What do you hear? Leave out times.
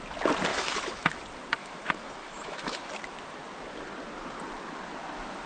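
Irregular footsteps clicking and scraping on loose rock, over the steady rush of a river.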